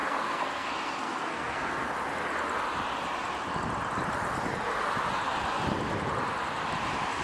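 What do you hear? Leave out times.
Airbus A321 jet engines, a loud steady rush, as the airliner rolls along the runway.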